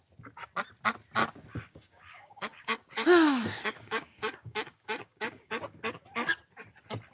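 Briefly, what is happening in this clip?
Farmyard waterfowl calling.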